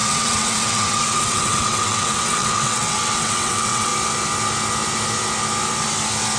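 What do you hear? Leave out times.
Reach-in freezer's condensing unit running, its hermetic compressor giving a steady hum with a fainter high whine. The compressor runs but is not pumping the suction down with the liquid line closed, which the technician takes for a bad compressor that keeps tripping on overload.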